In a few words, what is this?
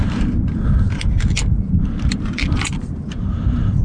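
carabiner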